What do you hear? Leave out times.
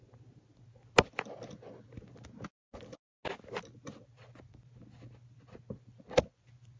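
Handling noise on a phone's microphone: scattered clicks, knocks and rustles over a low steady hum.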